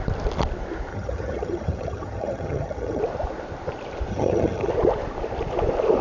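Water swishing and splashing as someone wades knee-deep through a shallow river, growing louder in the second half as a cast net is thrown out over the water. A single sharp click about half a second in.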